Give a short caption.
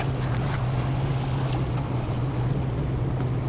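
Motorboat engine running steadily on the water.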